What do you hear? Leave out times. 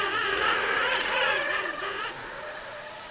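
King penguin colony calling.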